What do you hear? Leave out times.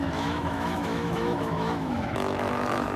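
LS V8 engine revving hard in a car spinning donuts.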